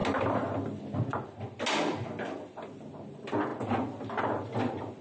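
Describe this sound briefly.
Foosball table in play: irregular sharp knocks of the plastic players striking the ball and the ball hitting the table's walls, with rods clacking.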